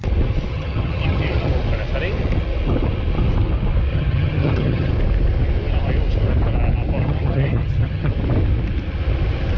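Wind buffeting the microphone of a handlebar-mounted camera on a moving road bicycle, a heavy low rumble that starts suddenly just after the beginning and holds steady.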